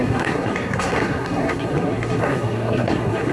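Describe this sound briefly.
Voices of spectators and players calling out and chattering around a youth baseball diamond.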